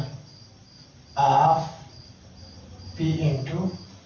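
A cricket chirping, a thin high tone pulsing a few times a second, with two short bursts of a man's voice, about one and a half and three and a half seconds in.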